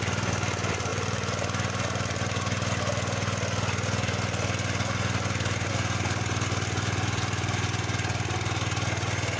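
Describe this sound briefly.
Small petrol engine of a walk-behind mini tiller running steadily under load as its rotary tines churn through soil.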